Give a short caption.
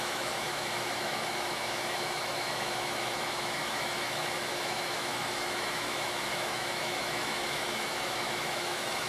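Benchtop disc sander running steadily while small plastic slider pieces are held against the spinning sanding disc, a constant motor hum under the sanding noise.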